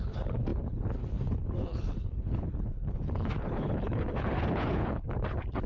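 Wind buffeting a GoPro's microphone: a loud, steady low rumble that does not let up, with a voice heard through it in places.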